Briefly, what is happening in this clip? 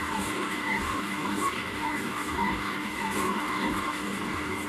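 Aobosi 6L stand mixer running steadily with a whining motor as its dough hook kneads a still slightly dry bread dough in the stainless steel bowl.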